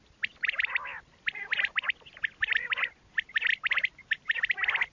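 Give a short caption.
Common quail calling over and over in quick, overlapping phrases, a quail-call track of the kind played to lure quail for hunting.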